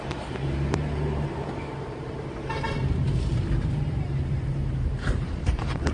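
Car engine and road noise heard from inside the car's cabin while driving slowly, a steady low drone, with a short beep about two and a half seconds in.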